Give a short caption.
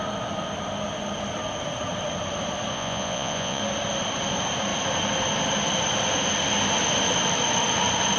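Hokuriku Shinkansen train approaching the station: a steady rushing noise with high, steady whining tones.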